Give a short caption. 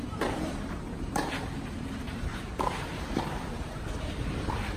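Tennis balls being struck by rackets and bouncing during a doubles rally: a series of sharp pops, about six in all.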